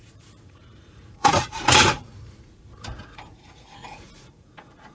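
Two metallic clanks about half a second apart, the second longer and rattling, as a loose pressed-steel toy-truck part is put down; faint clicks and rustles of parts and wires being handled follow.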